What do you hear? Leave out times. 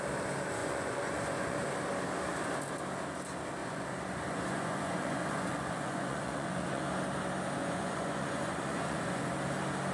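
350 hp Detroit Diesel engine of a Cedarapids 1900 profiler running steadily under working load while the machine mills and conveys material: a loud, continuous engine drone. Its tone shifts slightly a few times.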